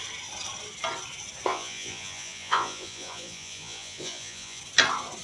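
Potatoes sizzling in hot oil in a steel kadai while a spoon stirs them, knocking and scraping against the pan several times, the loudest knock near the end.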